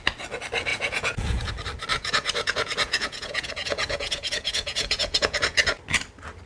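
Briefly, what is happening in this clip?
Hand wire brush and a pointed scraping tool scrubbing loosened, chemically stripped paint off a small vise part, in quick repeated scraping strokes.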